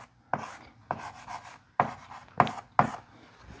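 Chalk writing on a blackboard: about half a dozen short, sharp taps and scratches, each stroke separate.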